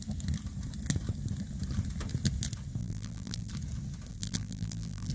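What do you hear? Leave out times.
Split firewood burning in a wood stove's firebox, crackling with irregular sharp pops and snaps over a low steady rush of the fire.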